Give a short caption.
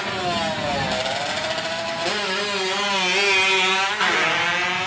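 Tuned Honda Wave drag bikes, their small single-cylinder engines revving hard down the strip. The pitch climbs and drops at each gear change, over and over.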